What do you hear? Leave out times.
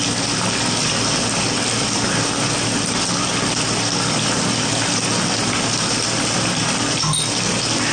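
Chicken in soy sauce simmering in a pan: a steady soft hiss with scattered small pops.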